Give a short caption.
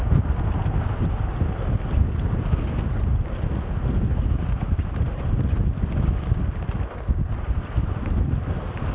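Steady wind buffeting the microphone over low engine and road rumble from a vehicle under way.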